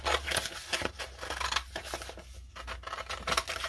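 Metal scissors snipping through a plastic-backed decor transfer sheet, a run of irregular cuts.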